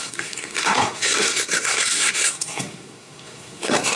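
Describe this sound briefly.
Plastic packaging crinkling and rustling as raw whole chickens are lifted and handled on it.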